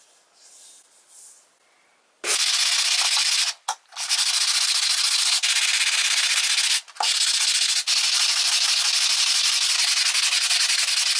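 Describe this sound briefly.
A sanding block rubbed by hand, back and forth over the painted, rusty steel head of a hatchet clamped in a vise, scouring off old paint and rust. The scratchy rasp runs in long spells and stops briefly a few times.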